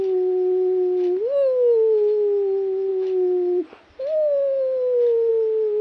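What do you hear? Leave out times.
A long, drawn-out howl, repeated over and over.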